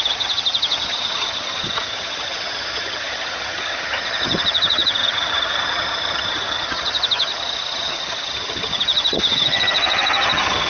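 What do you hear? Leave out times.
Night-time insect chorus of crickets singing.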